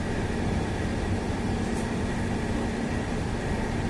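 Steady background hum and low rumble with no distinct events, and one faint click about one and a half seconds in.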